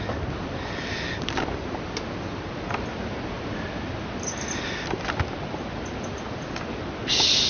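Birds chirping in a few short clusters of high notes over a steady rushing background, with a brief loud hiss near the end.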